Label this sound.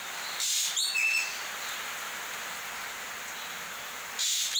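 rain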